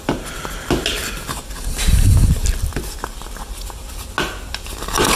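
Handling sounds of fingers pressing a rubber gasket into the channel of a plastic headlight dust cover: scattered small clicks, taps and rubbing, with two sharper clicks near the end.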